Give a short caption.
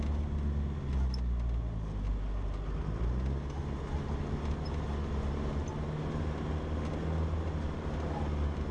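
Land Rover Defender 90's engine pulling along a muddy off-road track, its revs rising and falling over and over.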